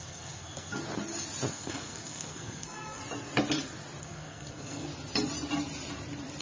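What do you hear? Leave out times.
A utensil stirring athalakkai (small bitter gourds) frying in a pan: irregular knocks and scrapes against the pan over a faint steady sizzle.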